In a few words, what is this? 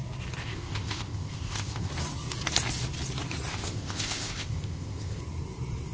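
plastic bag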